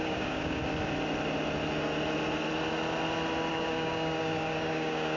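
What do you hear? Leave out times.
Sport motorcycle engine at track speed, heard from on board through wind rush.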